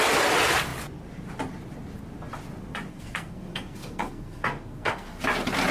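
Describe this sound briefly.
Concrete being mixed by hand on the ground: tools scraping and rasping through the sand, cement and gravel mix in a quick, uneven rhythm of strokes.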